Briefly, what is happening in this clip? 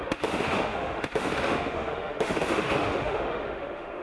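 Gemstone Ruby 88-shot firework cake firing shot after shot.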